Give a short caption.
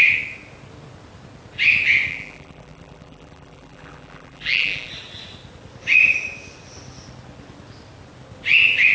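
Newly fledged red-vented bulbul chick calling.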